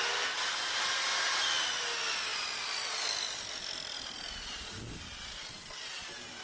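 A mitre saw's motor starts on the trigger, and a 1500 W wet and dry workshop vacuum set to auto-start switches itself on with it, running with a steady high whine. The saw spins down, while the vacuum runs on for several seconds under its auto-start delay, then cuts out and begins to wind down near the end.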